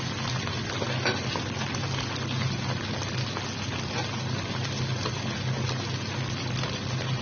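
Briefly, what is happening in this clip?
Chicken livers sizzling in shallow oil in a stainless steel wok: a steady frying hiss with a few sharp pops.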